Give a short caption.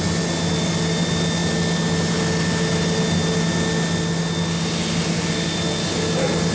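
Matsuura MAM-500HF horizontal machining centre milling metal with a small end mill under coolant spray. Its spindle runs at about 10,000 rpm, giving a steady hum with high whining tones over a constant hiss of spray and cutting.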